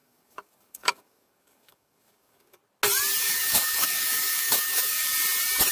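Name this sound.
table saw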